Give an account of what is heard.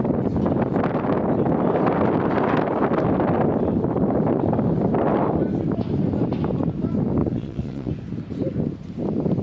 Soundscapes > Urban
7 févr., 11.00 port
harbour and boat and sea songs
boat, harbour, marina